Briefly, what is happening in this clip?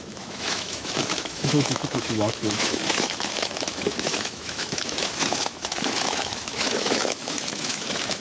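Dry winter brush and twigs rustling and crackling as people push through on foot: a continuous run of crunches and small snaps.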